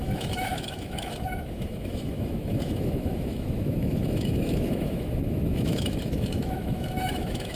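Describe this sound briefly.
Wind buffeting a helmet-mounted camera over the rumble and rattle of a downhill mountain bike running fast on a dry dirt and gravel trail.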